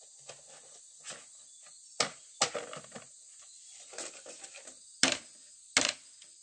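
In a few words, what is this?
chopping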